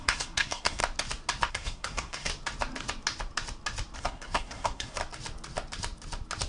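A deck of tarot cards being overhand-shuffled, the packets of cards slapping and flicking together in a rapid, even run of soft clicks, several a second.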